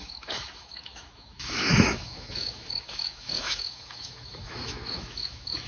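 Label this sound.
insect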